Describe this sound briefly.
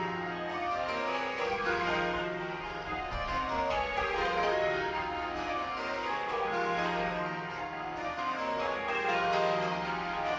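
A ring of church bells being rung in changes, the bells striking one after another in rows that step down in pitch, row after row without a break.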